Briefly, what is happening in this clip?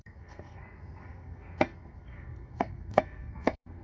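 Knife chopping on a cutting board, cutting up chicken gizzards.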